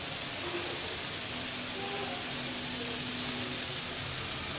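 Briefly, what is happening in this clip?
Marinated chicken skewers sizzling steadily in oil on a hot grill pan, an even frying hiss.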